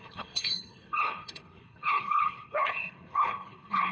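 A dog barking repeatedly: five short barks in a steady run, about one every two-thirds of a second. About half a second in there is a brief high metallic clink.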